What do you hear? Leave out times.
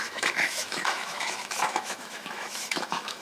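Pug panting.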